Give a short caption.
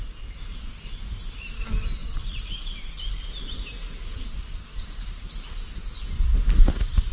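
Small birds singing and chirping in riverside woodland, over a steady low rumble of wind on the microphone.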